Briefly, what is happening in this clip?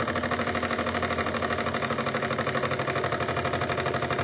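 Jensen 25 G electrically heated model steam engine running steadily, with a fast, even mechanical beat from the little engine as it drives its belt-driven dynamo.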